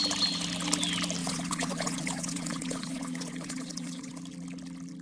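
Water splashing and trickling, thin waterfall streams falling onto rock and into a shallow pool, with a steady low hum underneath. The water sound slowly fades over the last couple of seconds.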